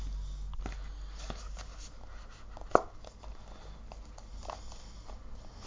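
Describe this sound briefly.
Hands handling stiff cardstock art cards and a plastic Blu-ray case on a table: paper rustling, slides and light clicks.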